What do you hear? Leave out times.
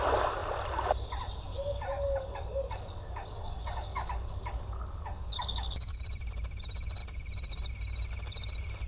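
Drift Away white noise and sleep sound machine playing its recorded nature sounds in turn through its speaker. It starts with a steady watery hiss.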